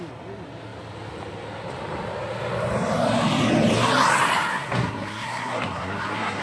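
Rally 4x4 racing past on a dirt track at full throttle: the engine grows louder as it approaches, passes closest about four seconds in with a drop in pitch, then carries on at a steady lower level.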